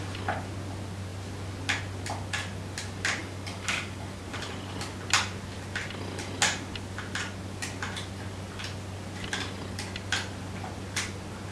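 Wooden chopsticks clicking lightly against a small bowl as food is picked up, in irregular sharp ticks about two a second.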